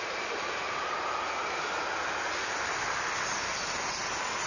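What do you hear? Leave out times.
Freight train tank cars rolling past, a steady rumble of steel wheels on rail.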